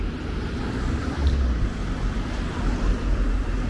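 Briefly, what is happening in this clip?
Road traffic: several cars driving past on a narrow street, their engine and tyre noise swelling and fading as each goes by, over a steady low rumble.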